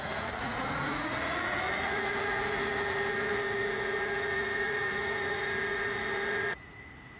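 Electric hoist drive of an STS tandem container crane: the motors and winch gearbox run up to speed with a whine that rises for about two seconds, then holds steady at several pitches. The sound drops off sharply about six and a half seconds in.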